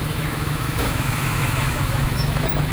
Zhongzheng St., 羅東鎮集祥里 - the traditional market
Walking through the traditional market, Traffic Sound
Sony PCM D50+ Soundman OKM II
Yilan County, Taiwan